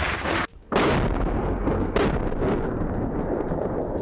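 Blasts from an AT4 shoulder-fired anti-tank launcher test: the end of the firing blast, then a sharp boom about a second in as the warhead hits the target, and another blast about two seconds in. Each trails off into a long rumble.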